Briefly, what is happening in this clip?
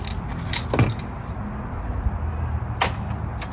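Carefree of Colorado RV awning arm being worked by hand as its replacement spring is tightened.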